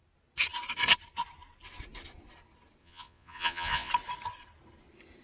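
Short bursts of a small electric motor whining with scratchy gear noise from an RC4WD Zetros 6x6 model truck's drivetrain and gearshift. There are two longer bursts of about half a second to a second, with shorter scratches between them.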